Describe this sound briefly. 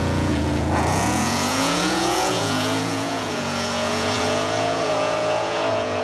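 Drag-race cars at the starting line.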